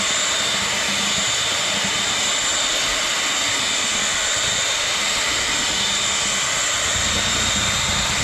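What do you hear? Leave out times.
Titan hand drill driving a paddle mixer whisk through mortar in a bucket.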